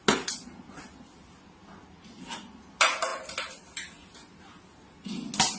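A few sharp knocks and clinks of hard objects on a tabletop, about four in all. The last pair comes as a plastic water bottle is set down on the table.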